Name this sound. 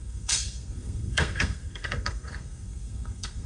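hand tools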